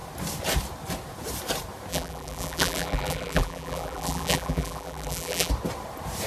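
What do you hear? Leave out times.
Hands kneading samosa pastry dough on a silicone baking mat: faint, irregular soft pats and thuds as the dough is pushed and folded.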